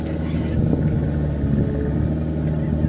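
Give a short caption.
Diesel engines of a JCB backhoe loader and a Swaraj tractor running steadily while the backhoe works its arm.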